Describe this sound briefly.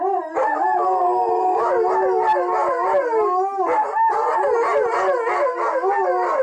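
Two dogs howling together, a Bernese mountain dog/shepherd mix among them. One holds a steady howl.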